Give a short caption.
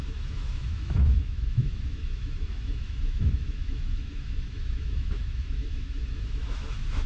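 Low rumble inside a passenger train carriage as the train comes to a stop at a station.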